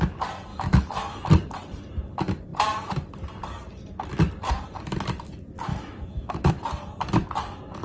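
Hand-held blade meat tenderizer (Jaccard) punched again and again into a raw chicken drumstick on a plastic cutting board: a run of quick, irregular clicks, one or two a second, as the blades pierce the skin.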